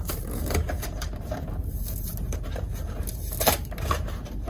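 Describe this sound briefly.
Hands unboxing a toy playset: scattered scratching, tearing and crinkling of cardboard and plastic packaging.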